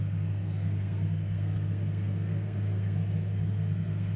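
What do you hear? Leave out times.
Steady low drone of a farm vehicle's engine and drivetrain heard from inside the cab while driving, with a faint higher hum above it.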